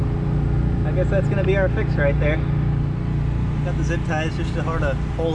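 An engine running steadily in a low, even drone, with people talking over it.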